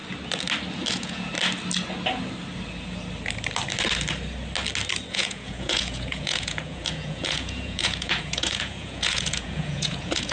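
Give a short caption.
Raw, uncooked basmati rice grains being chewed and crunched between the teeth.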